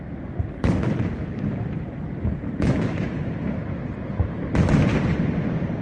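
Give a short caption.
Steady rushing of Niagara Falls' water.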